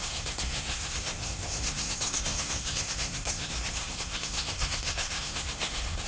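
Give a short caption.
A shaving brush working lather into a beard with quick, repeated rubbing strokes.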